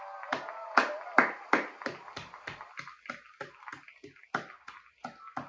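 One person clapping hands, about three claps a second.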